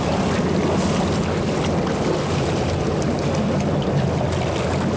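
Boat engine idling with a steady low hum, with water splashing and sloshing beside the hull as a hooked giant trevally is pulled up at the surface.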